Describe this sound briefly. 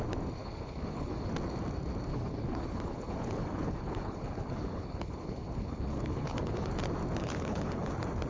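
Strong wind buffeting the microphone, over the running motor of a scale SNCAN Stampe SV.4B model biplane as it taxis and takes off.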